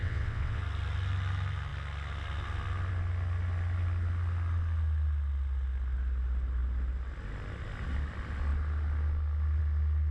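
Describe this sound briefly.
Vittorazi Moster 185 single-cylinder two-stroke paramotor engine running in flight. Its speed rises and falls a few times.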